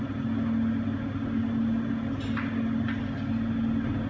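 Steady low electrical hum from the ZSK JB08 embroidery machine standing powered up but stopped. Two faint short high sounds come through it about two and a half and three seconds in.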